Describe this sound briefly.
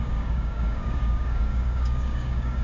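Steady low rumble of a car driving slowly in city traffic.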